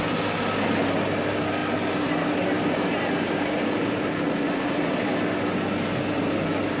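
Electric sugarcane juice press running with a steady hum as cane stalks are fed through its rollers, over the chatter of a market crowd.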